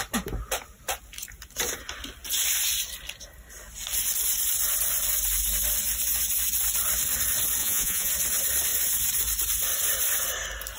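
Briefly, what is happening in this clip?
A dry paintbrush rubbing and dabbing acrylic paint through a stencil onto glossy book paper, heard as a faint rubbing hiss in three long stretches with short pauses between.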